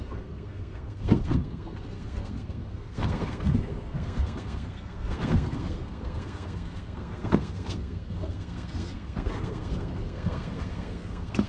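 A boat engine idling in a steady low hum, with irregular surges of water and wind noise and a few sharp knocks against the hull.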